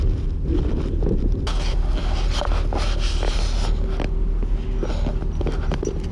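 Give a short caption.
Footsteps and handling noise from a handheld camera carried outdoors, with scattered clicks and knocks over a steady low rumble.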